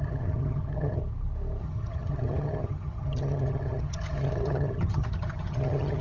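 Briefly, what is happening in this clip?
A Penn International 30 trolling reel cranked steadily while fighting a hooked small tuna.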